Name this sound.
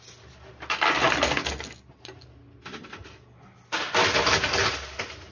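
coin pusher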